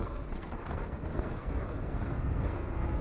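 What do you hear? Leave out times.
Wind rushing over a helmet-camera microphone while a hardtail mountain bike's tyres roll fast over dirt and loose gravel, with frequent clatters and knocks from the bike over rough ground.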